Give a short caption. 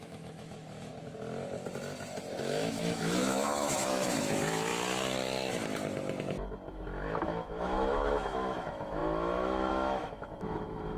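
WSK 125 motorcycle's single-cylinder two-stroke engine being ridden hard on a dirt track, revving up and falling back again and again.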